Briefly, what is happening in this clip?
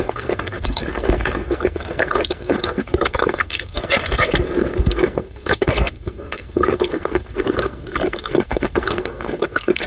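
Close-miked chewing of wet white chalk coated in a creamy paste: a dense, continuous run of crunching and wet, squelching clicks.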